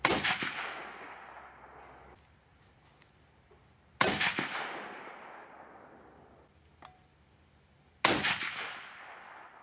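Three shots from a suppressed Mossberg Patriot bolt-action rifle in .308 Winchester, about four seconds apart, each a sharp report followed by a long echoing decay.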